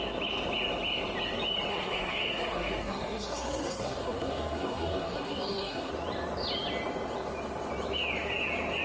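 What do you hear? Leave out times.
Woodland songbirds singing over a steady hiss of background noise.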